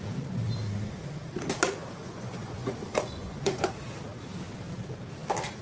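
Scattered short plastic clicks and knocks as a rice cooker's red top casing and lid assembly are handled and lifted off its body, over a steady low hum.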